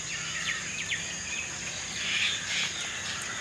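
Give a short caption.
Outdoor ambience: birds chirping and calling over a steady, high-pitched insect drone.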